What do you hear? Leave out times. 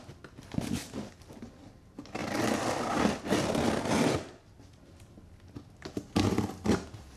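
Packing tape being ripped off a long cardboard shipping box and the cardboard flaps torn open, in a series of rasping, tearing bursts.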